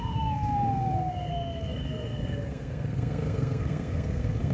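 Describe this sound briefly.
Many motorcycle engines idling and revving together in a queue of traffic.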